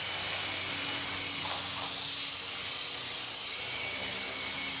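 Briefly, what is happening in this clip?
Small RC helicopter hovering, its motor and newly fitted metal rotor head and blades giving a steady high-pitched whine that wavers slightly in pitch as the throttle changes.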